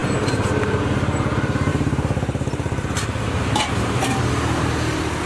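An engine running steadily nearby, a fast-pulsing low rumble, with a few light metallic clinks of steel vessels about three and four seconds in.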